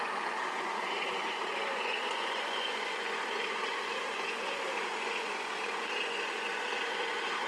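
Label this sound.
model boat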